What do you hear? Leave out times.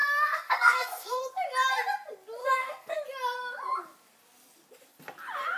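Children laughing, squealing and calling out without clear words.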